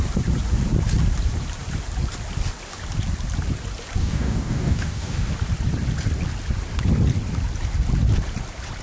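Wind buffeting the camera microphone in gusts: a loud, uneven low rumble that swells and dips every second or two.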